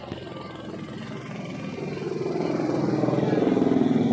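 Passenger helicopter flying in overhead, its rotor beating in rapid pulses under the engine whine. It grows steadily louder and drops in pitch near the end as it comes overhead.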